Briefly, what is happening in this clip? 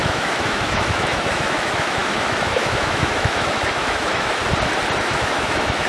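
A shallow river running over riffles: a steady rush of flowing water.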